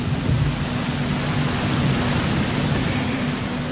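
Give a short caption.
Room tone through a lectern microphone and PA.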